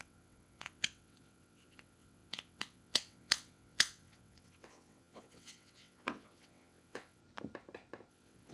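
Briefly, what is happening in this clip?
Hard 3D-printed PETG-CF plastic joint pieces clicking and knocking as they are handled, fitted together and pressed against a wooden workbench.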